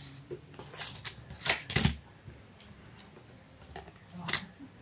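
Trading cards handled and laid down one at a time on a table: a few short, faint card flicks and rustles, the clearest about two seconds in and near the end.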